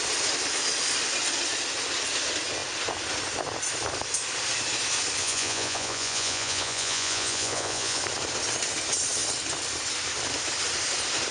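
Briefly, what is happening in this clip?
Intermodal freight train's container cars rolling past close by, with a steady rush of wheel and rail noise.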